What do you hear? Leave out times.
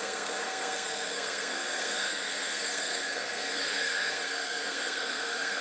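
CNC wood lathe running: the electric motor hums steadily while the cutter turns a spinning wooden spindle.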